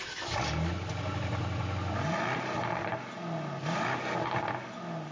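Aston Martin DBX's AMG 4.0-litre twin-turbo V8, on its standard (non-sport) exhaust, revved while stationary: several quick throttle blips, its note rising and falling each time over a steady low rumble.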